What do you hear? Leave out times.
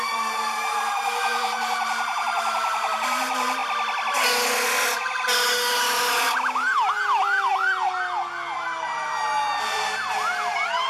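Sirens of several fire trucks pulling out one after another, overlapping. Some are in a slow rising-and-falling wail and others in a fast yelp, over the trucks' engines.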